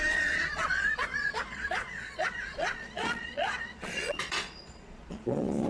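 A person laughing in a run of short, high-pitched rising squeals, about three a second, tapering off after about four seconds.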